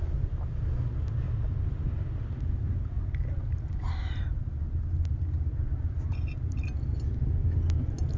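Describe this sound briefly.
Metal spoon and fork clinking and scraping on a glass plate.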